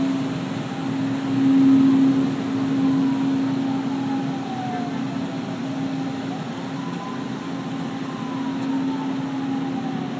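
A steady mechanical hum over a hiss, like a fan or air-conditioning unit running, with faint tones that slowly glide up and down in pitch. No thunder is heard.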